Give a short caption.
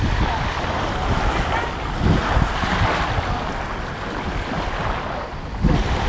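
Small waves lapping and washing onto a pebbly shoreline, with wind buffeting the microphone in an uneven low rumble.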